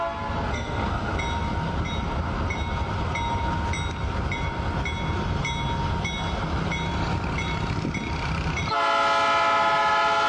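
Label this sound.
train horn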